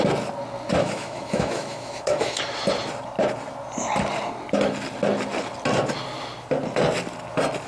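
A shovel scraping aluminium foil and hot charcoal away from the base of a galvanized metal trash can, giving light, irregular knocks and crackles about one or two a second.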